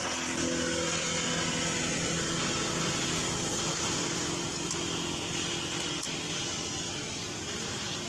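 Motor vehicle engine running steadily, with a low hum that is strongest in the first few seconds and then fades under a steady background noise. A few faint clicks come in the middle.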